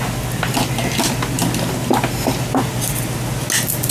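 Light clicks and taps of hard makeup items being picked up and handled, about eight scattered over four seconds with the sharpest near the end, over a steady low hum.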